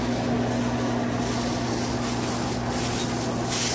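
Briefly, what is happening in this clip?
Busy grocery-store background: a steady low electrical hum under indistinct voices, with a few sharp clicks and crinkles as a plastic bag is handled.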